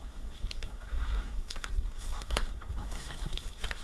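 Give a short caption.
Packets and wrappers crinkling and rustling in the hand, with irregular light clicks and taps, as small packaged food items are handled and lifted out of a tin.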